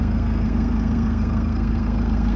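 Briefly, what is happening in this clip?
JCB backhoe loader's diesel engine idling steadily, with a faint high whine above it.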